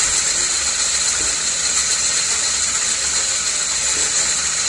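Hand-held electric stick blender running steadily in a glass bowl, beating liquid cake batter: an even, high-pitched hiss with a low hum beneath.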